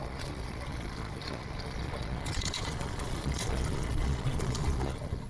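Aluminium boat running across choppy water under outboard power: a steady low engine drone with water rushing along the hull and wind on the microphone, and a few sharp knocks as the hull hits the chop. The sound cuts off suddenly near the end.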